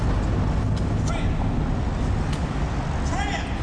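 City street ambience: a steady low rumble of traffic, with brief snatches of passing voices about a second in and again near the end.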